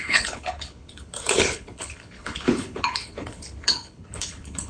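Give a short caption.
Metal spoons and chopsticks clinking and scraping against ceramic bowls and a plate during a meal, in irregular light taps.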